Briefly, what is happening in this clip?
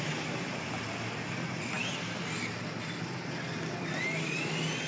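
Small electric radio-controlled car's motor whining, its pitch rising and falling as it drives.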